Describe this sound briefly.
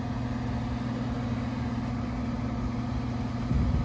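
Newly replaced indoor blower of a gas package unit running on a fan call, moving air with a steady hum.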